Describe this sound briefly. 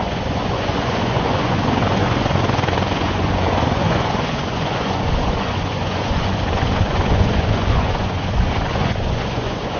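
CH-53E Super Stallion heavy-lift helicopter hovering low overhead, its rotor and turbine engines running steadily with a low hum.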